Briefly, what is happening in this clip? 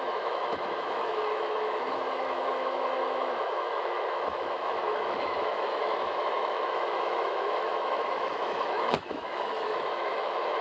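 iRobot Roomba 885 robot vacuum running, its vacuum motor and brushes making a steady whir, heard from a microphone riding on top of the machine.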